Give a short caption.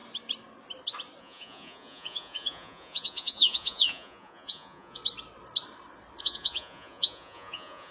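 Caged European goldfinch singing: a run of quick, high chirps and twitters broken by several louder trilled bursts.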